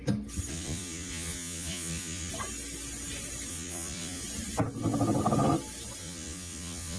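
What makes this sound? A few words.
kitchen tap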